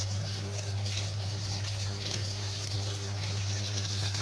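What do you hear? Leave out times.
Breaded stuffed potato balls deep-frying in hot oil in a pan: a steady sizzle and bubbling, with a low hum underneath.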